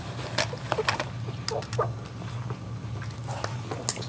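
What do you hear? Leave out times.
Wet licking and smacking mouth sounds of a boxer mother grooming her newborn puppies as they suckle.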